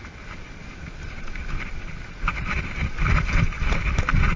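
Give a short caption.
Mountain bike ridden over a rough dirt singletrack: steady rolling noise with irregular knocks and rattles as the bike jolts over bumps, coming in clusters.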